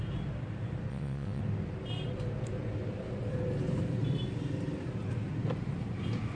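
Steady low background rumble with a few light clicks and taps scattered through it.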